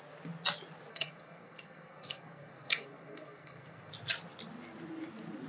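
Close-miked eating by hand: rice and curry squished between fingers and mouths chewing, heard as irregular short wet clicks and smacks, one or two a second, over a low steady hum.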